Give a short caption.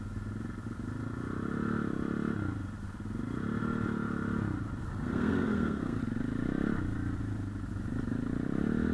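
Motorcycle engine pulling away and accelerating, its pitch climbing and dropping back several times as it shifts up through the gears.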